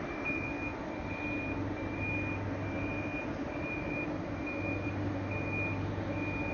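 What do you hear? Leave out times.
Mobile boat hoist moving a yacht: its warning beeper sounds over and over at an even pace above the steady hum of the hoist's engine.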